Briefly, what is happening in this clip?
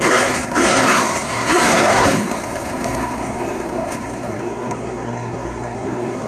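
Forage chopper running steadily with a pitched hum, with three spells of loud shredding as elephant grass is fed through it.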